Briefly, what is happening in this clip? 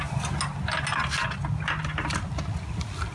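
Light metallic clinks and taps as a steel U-bolt is slid around a galvanized trailer tongue and through a steel mounting bracket.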